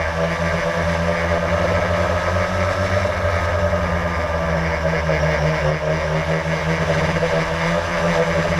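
Blade drone's electric motors and propellers buzzing steadily in flight, heard from the GoPro mounted on the drone itself.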